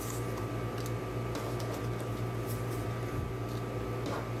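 Steady low hum with a faint steady tone running under it, and a few light ticks and rustles of paper die cuts being handled.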